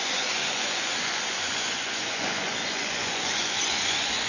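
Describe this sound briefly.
Several radio-controlled 4x4 short-course trucks racing on a dirt track. Their motors and tyres make a continuous high whir that swells and eases slightly as the pack moves around the track.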